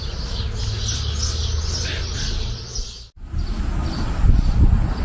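Outdoor ambience with birds chirping over a low rumble. After a short break about three seconds in, a steady high-pitched insect drone takes over.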